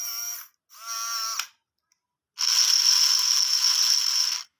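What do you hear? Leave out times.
Small geared DC motor on a homemade RC toy tractor whirring with its gearbox in separate bursts: four short bursts.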